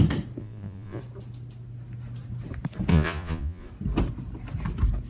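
Soft, irregular thumps and rustling from a handheld phone being carried while walking, with a faint low hum that fades out about halfway.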